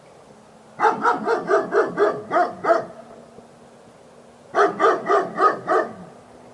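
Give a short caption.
A dog barking in quick runs of four to seven barks.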